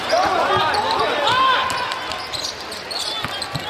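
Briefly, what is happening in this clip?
Live basketball game sound in a large arena: a basketball bouncing on the hardwood court amid indistinct calls and chatter from players and spectators.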